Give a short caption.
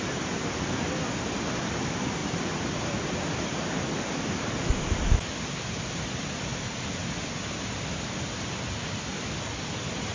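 Water rushing steadily over terraced limestone cascades of a waterfall, a constant even roar of falling water.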